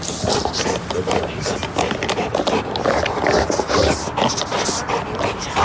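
A Rottweiler chewing and gnawing a plastic dental chew toy: many short, irregular clicks of teeth on the toy.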